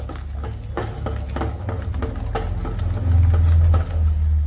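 Hand mixing thick gram-flour batter in a steel bowl: fingers working through the wet batter in quick rhythmic strokes, about three a second. A steady low hum runs underneath and grows louder about three seconds in.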